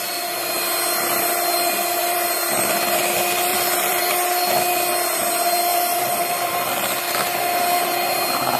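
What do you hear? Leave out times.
Electric hand mixer running with a steady motor whine, its wire beaters whipping an egg-and-sugar sponge batter in a glass bowl until it is thick and pale.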